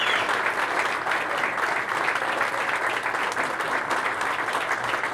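A roomful of men applauding steadily, with a brief high whistle at the very start.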